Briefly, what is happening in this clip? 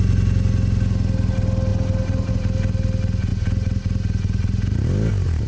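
Motorcycle engine running steadily.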